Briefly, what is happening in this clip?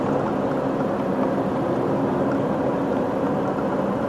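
Car engine and tyre-on-road noise heard from inside the cabin while driving at a steady speed: a constant hum that does not change.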